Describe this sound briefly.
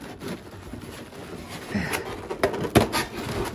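Polystyrene foam packing and plastic wrapping rustling, scraping and creaking as a drill press part is worked out of its packing box by hand.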